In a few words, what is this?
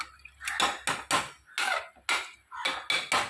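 spoon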